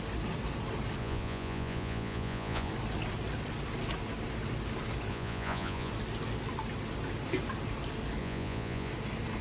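Water in a hydrographic dip tank splashing and trickling as a tumbler is pushed through the floating film and lifted back out, with a few small splashes and water running off the cup, over a steady background hiss.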